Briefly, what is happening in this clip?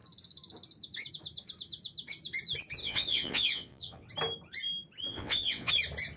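Birds of a mixed lovebird and quail aviary chirping and calling over one another.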